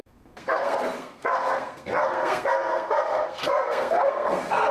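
A dog barking over and over, about two barks a second, starting just after a brief gap near the start.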